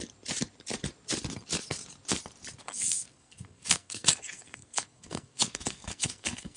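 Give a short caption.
Hands squeezing and kneading a giant foam squishy shaped like an ice cream cone, right up against the microphone: a run of irregular crackles, scratches and soft squishes.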